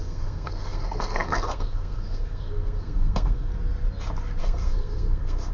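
Small plastic clicks and rattles as a desk fan's blade is seated on the motor shaft and its hub cap screwed on by hand: a cluster of clicks about half a second in, one sharp click midway, and a few more shortly after.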